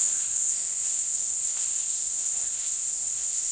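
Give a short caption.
A steady, high-pitched drone of insects in the forest, unbroken throughout, with faint footsteps crunching on dry leaf litter.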